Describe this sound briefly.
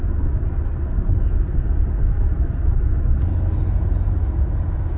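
Steady low rumble of a car driving, heard from inside the cabin.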